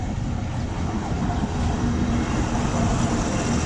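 Pakistan Railways GEU-40 diesel-electric locomotive running past close by as the train comes in to stop, followed by its passenger coaches rolling over the rails: a steady, heavy rumble. A steady low tone joins about one and a half seconds in.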